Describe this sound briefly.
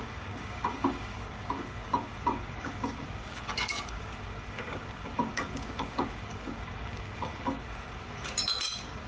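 Light metallic clinks and taps of a bimetal hole saw being fitted to the drill press spindle.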